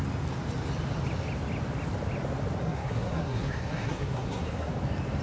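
Urban park ambience: a steady low hum of distant city traffic, with birds calling over it in short repeated notes, a quick run of about five a little over a second in and a few more scattered calls later.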